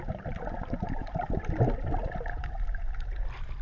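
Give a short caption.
Muffled water sloshing and gurgling heard from underwater.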